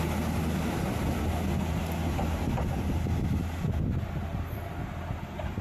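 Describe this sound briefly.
Diesel railcar engine idling at the platform.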